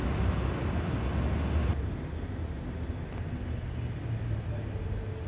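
Steady outdoor background rumble that drops abruptly to a quieter, lower hum about one and a half seconds in.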